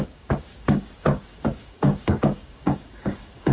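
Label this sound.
patting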